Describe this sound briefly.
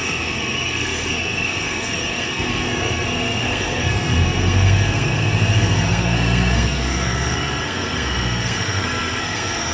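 Electric hair trimmer buzzing steadily as it cuts a tapeline at the hairline.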